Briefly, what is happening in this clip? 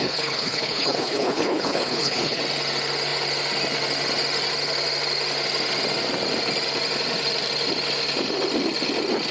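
Compact tractor engine running steadily under load while its PTO-driven rotary tiller cum ridger churns through soil, with a steady high whine over the engine.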